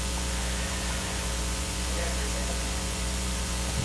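Steady electrical mains hum with a faint hiss from the sound system, with a soft low bump near the end.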